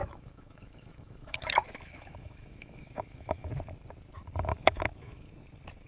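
Water splashing and sloshing around a kayak as it is rolled back upright after a capsize (an Eskimo roll), then paddle strokes in the water. It comes as a series of separate sharp splashes, the loudest about one and a half and four and a half seconds in.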